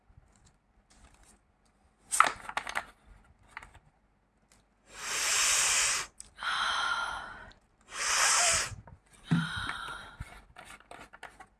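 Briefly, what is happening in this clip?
Plastic bottles holding liquid and mothballs being handled.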